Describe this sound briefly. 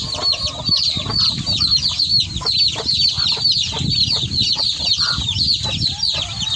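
A brood of chicks peeping continuously in quick, high chirps, with the mother hen clucking now and then.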